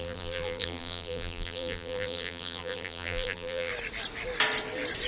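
Mallard ducklings peeping in a dense chorus of high, falling peeps, over a row of short low calls repeating about twice a second. A single harsh quack comes a little before the end.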